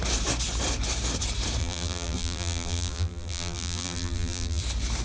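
Cardboard baseball trading cards sliding and rubbing against each other as a stack is thumbed through card by card: a faint scratchy rustle with many small ticks.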